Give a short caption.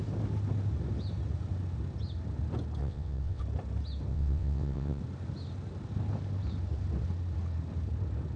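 Car rolling slowly over a gravel lot, heard from inside the cabin.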